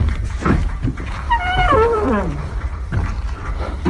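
A single wavering cry that slides steeply down in pitch over about a second, partway through.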